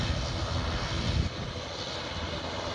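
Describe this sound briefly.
Twin turboprop engines of an ATR 72-212A airliner running at taxi power: a steady drone made of several held propeller and engine tones.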